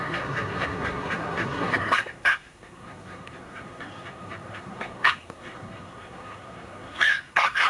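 Plummer terriers yelping and yapping: two sharp rising yelps, then a quick run of shrill yaps from about seven seconds in. A steady noisy background drops away about two seconds in.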